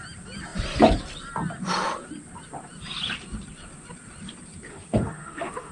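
Birds chirping with short arched calls, repeated many times, over a few sharp knocks and a brief rasp from a man handling a fishing rod in an aluminium boat.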